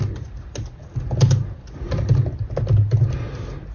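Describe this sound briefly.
Keystrokes on a computer keyboard: faint bursts of typing with short pauses between them, as a string of short commands is typed.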